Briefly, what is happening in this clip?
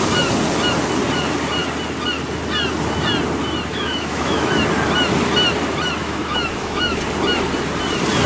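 Small waves breaking and washing up a sandy beach.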